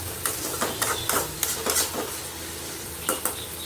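A spatula scraping and knocking against a pan about eight times while stirring chopped onions and tomatoes frying in oil, with a light sizzle and a steady low hum underneath.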